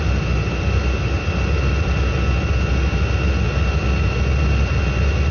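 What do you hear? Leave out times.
Chinese diesel air heater running at a high fan setting, a steady low hum with a thin whine above it, as it draws more fuel.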